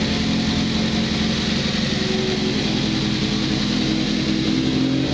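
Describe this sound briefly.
Turbocharged VW Corrado 16-valve four-cylinder engine with a Garrett GT3076 turbo, idling steadily.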